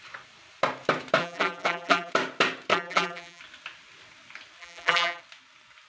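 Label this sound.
grater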